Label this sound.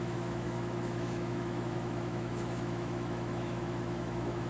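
microwave oven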